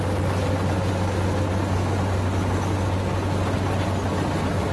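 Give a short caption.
Kubota combine harvester's diesel engine running steadily with a low hum under load, its header and threshing gear working as it cuts lodged, waterlogged rice.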